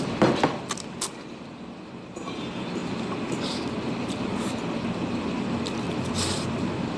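Spaghetti being slurped and eaten close to the microphone: a loud slurp at the start, a few wet mouth clicks about half a second in, then chewing and another short slurp near the end over a steady background noise.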